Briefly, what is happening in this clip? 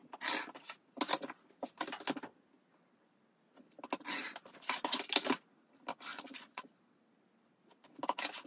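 Rotary cutter running through fabric against a quilting ruler on a cutting mat, in a series of short cuts with pauses between them as the ruler is repositioned for each square.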